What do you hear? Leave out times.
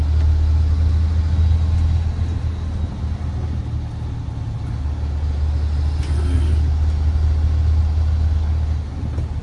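Car engine and tyre noise on a snow-covered road, heard from inside the cabin: a steady low drone that shifts in pitch several times as the car speeds up and slows down.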